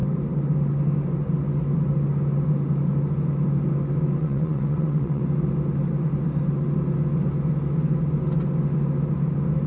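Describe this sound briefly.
Inside the cabin of an Airbus A320, its CFM56-5A engines running at low taxi power.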